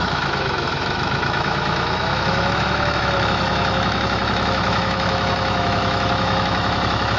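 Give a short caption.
Massey Ferguson 260 tractor's diesel engine running steadily under heavy load, pulling a fully laden trolley hard enough to lift its front wheels.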